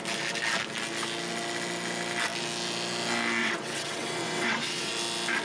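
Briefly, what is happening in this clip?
Cub Cadet CS 3310 gas chipper shredder running steadily.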